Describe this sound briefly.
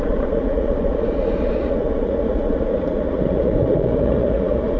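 Underwater sound through a camera held below the surface.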